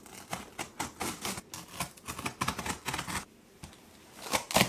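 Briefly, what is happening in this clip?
Cardboard shipping box being opened by hand: packing tape torn and flaps, paper and packing material rustled and crinkled in irregular bursts.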